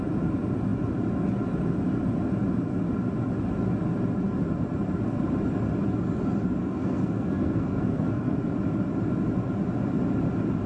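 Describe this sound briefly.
Steady cabin noise inside a Boeing 737-400 in flight on its approach: the rush of air along the fuselage with the drone of its CFM56 turbofan engines, a few steady tones running through it.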